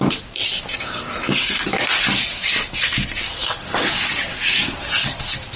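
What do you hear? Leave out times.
Scored cardstock being folded concertina-style and creased with a bone folder: paper rustling and short scrapes of the folder along the folds, with a few sharp knocks.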